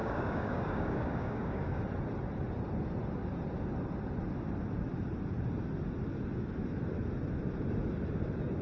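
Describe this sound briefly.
Ocean surf breaking on a sandy beach, a steady roar, mixed with wind buffeting the microphone.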